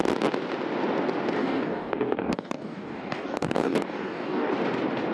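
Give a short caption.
Aerial fireworks display.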